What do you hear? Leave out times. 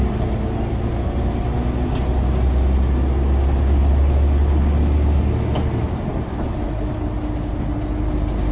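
Scania OmniCity single-deck bus heard from inside the passenger saloon while it drives: a loud, low engine drone that rises and falls in pitch several times as the bus speeds up and slows, with a few short clicks from the body.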